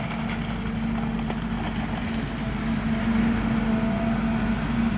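Diesel engine of heavy earthmoving machinery running steadily, with an even low hum.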